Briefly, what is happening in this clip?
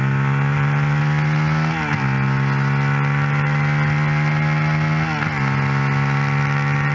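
Suzuki SV650's V-twin engine pulling hard up through the gears.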